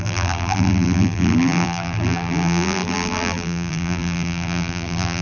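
Westfield sports car's engine revving hard and easing off again and again as it is driven through a tight cone course, its pitch climbing and dropping several times, with one longer climb about two and a half seconds in.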